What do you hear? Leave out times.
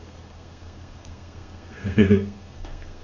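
Computer mouse clicking faintly a few times over a steady low electrical hum.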